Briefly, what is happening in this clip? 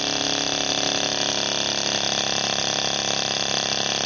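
Brown CO2 model aero engine, a tiny single-cylinder motor driven by compressed carbon dioxide, running continuously on its first test run after restoration, with a steady rapid buzz.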